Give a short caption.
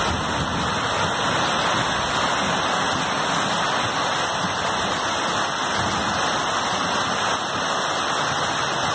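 Heavy rain falling steadily on a corrugated metal sheet roof: a dense, even rush of noise.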